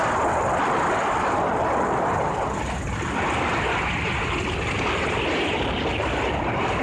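Steady rush of wind and road noise on a moving motorbike, buffeting the phone's microphone, with a slight dip about two and a half seconds in.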